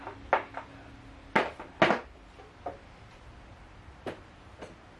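Metal tools and parts clinking and clanking as they are handled, about eight separate knocks with the loudest about two seconds in. A faint low hum stops about one and a half seconds in.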